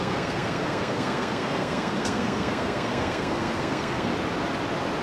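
Steady roar of rushing whitewater, an even hiss with no pauses or changes.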